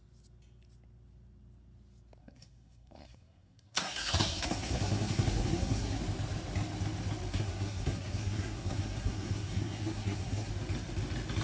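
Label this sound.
motorcycle engine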